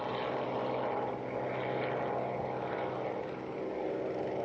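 Robinson R44 helicopter flying away, its rotor and piston engine making a steady drone.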